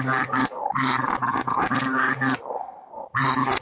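A man's low voice making drawn-out, wordless sounds in three stretches with short pauses between them.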